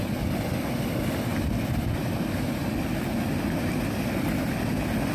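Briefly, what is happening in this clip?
Water pouring through the open gates of a concrete irrigation weir into the canal below: a steady rushing that grows gradually louder.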